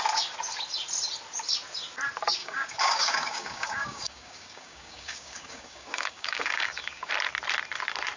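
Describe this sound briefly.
Snail shells scrubbed with a steel-wool pad and handled in a metal bowl of water: irregular bursts of scratchy rubbing and wet clatter, with several louder bursts mid-way.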